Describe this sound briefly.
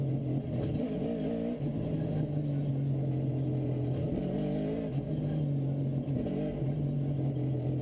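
Short-track stock car's V8 engine at racing speed, heard close to the rear bumper: the pitch holds.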